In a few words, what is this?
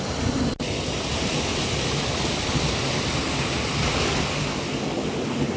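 flowing water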